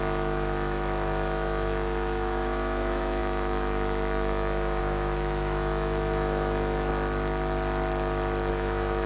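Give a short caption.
A faint, steady electrical hum and buzz made of several held tones, with a high whine that pulses evenly throughout.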